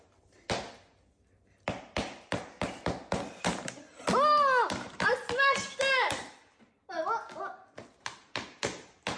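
Rapid sharp taps of a small mallet striking a hard chocolate smash-cake shell, in runs of about three to four a second. Children's voices rise excitedly twice, in the middle and near the end.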